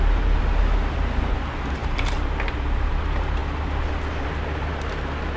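Steady low background rumble, with a few light clicks about two seconds in as the circuit board and its attached wires are handled.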